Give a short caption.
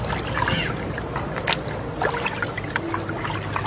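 Water trickling and splashing as skinned frogs are handled in a plastic colander, with scattered sharp clicks and knocks from the basket and basin.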